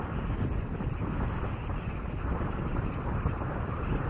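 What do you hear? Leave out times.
Wind buffeting the microphone on the bow of a Linssen Grand Sturdy motor yacht under way, over a steady rush of water along the hull. The noise is continuous and gently fluctuating, with no distinct engine note.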